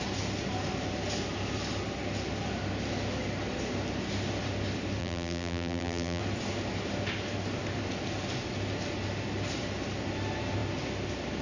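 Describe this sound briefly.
Supermarket ambience: a steady low hum and hiss with scattered light clicks and rattles.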